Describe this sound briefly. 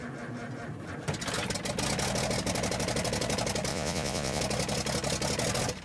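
Allis-Chalmers D17 six-cylinder diesel engine on a cold start.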